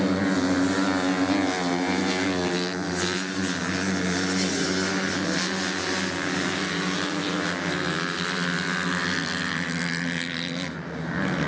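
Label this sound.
dirt bike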